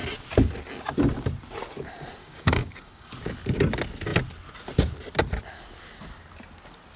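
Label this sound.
boat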